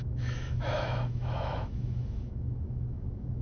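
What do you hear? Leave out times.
Several short breathy puffs and gasps from a person, in quick succession, over a steady low hum.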